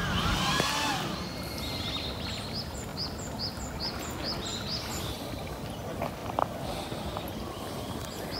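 A small bird singing a quick series of high, thin repeated notes, about three a second, in two runs, over steady low outdoor background noise. A single short click sounds about two-thirds of the way in.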